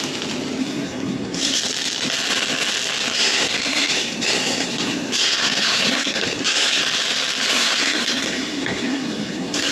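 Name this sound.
sizzling oil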